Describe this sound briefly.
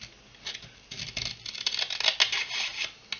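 Scissors snipping through paper, trimming off the excess in a series of cuts.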